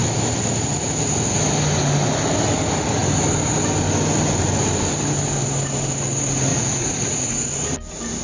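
Steady engine and road rumble with a constant hiss from an airport apron bus while it drives. The sound drops abruptly about seven and a half seconds in and goes on a little quieter.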